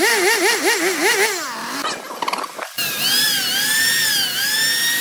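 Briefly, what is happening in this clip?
A Husqvarna two-stroke chainsaw revving and cutting through the edge of a thick hardwood slab. Its pitch rises and falls with each cut, with a few short breaks.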